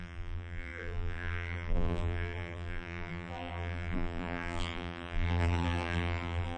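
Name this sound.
garage ambience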